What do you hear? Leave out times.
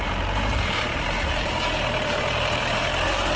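Off-road vehicle's engine straining up a steep, rough mountain track.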